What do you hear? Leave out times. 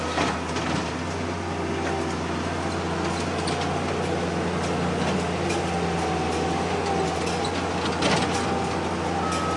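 Case 85XT skid steer loader's diesel engine running steadily at a constant speed.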